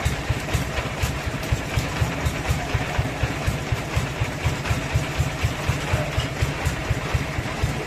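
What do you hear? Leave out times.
A sawmill's engine running steadily at idle.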